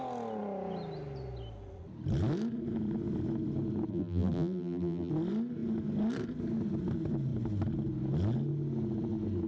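A Volkswagen Golf R32's VR6 engine dropping back from a rev, then, about two seconds in, an Arden-tuned Jaguar XKR's supercharged V8 revved in quick blips, about six sharp rises and falls in pitch.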